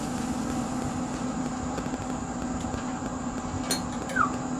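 Steady hum of a wood pellet grill's fan running, with a click and a short rising squeak near the end as the grill is handled.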